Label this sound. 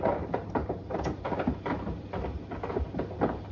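washing machine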